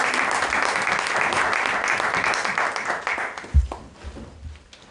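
Audience applauding, the clapping dying away over the first three to four seconds; a single dull low thump near the end of the clapping.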